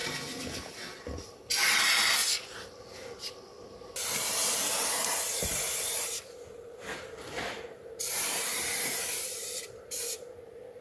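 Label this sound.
spray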